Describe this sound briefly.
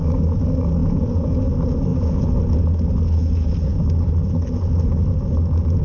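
Steady, loud wind and rolling noise on a bike-mounted camera as a cyclocross bike rides fast over a dirt forest path: a deep, unbroken rumble with a few faint knocks from bumps.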